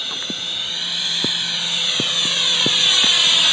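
Electric ducted fan of a radio-controlled F-18 model jet (64 mm fan, changed to a 12-blade rotor) whining high as the jet flies in, growing steadily louder as it approaches.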